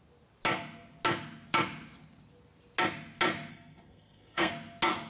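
Hammer striking a seal driver to drive a new rear axle seal into the axle housing: eight sharp hits in groups of three, two and three, each ringing briefly.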